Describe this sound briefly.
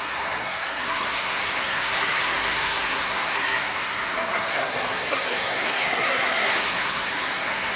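Steady road traffic noise, rising and falling as vehicles pass, with the rumble of an approaching train.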